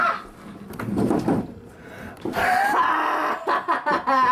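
A boy's voice making short non-word vocal sounds, grunts and gasps, ending in a long held cry near the end.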